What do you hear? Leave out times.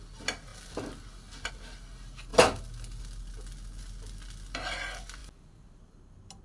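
Beetroot rava dosa sizzling in oil on a dosa tawa, with a steel spoon scraping and knocking against the pan as the dosa is loosened and lifted.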